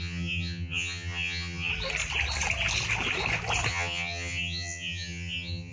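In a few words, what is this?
bird, water splash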